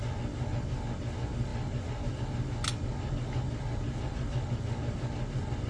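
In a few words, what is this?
background hum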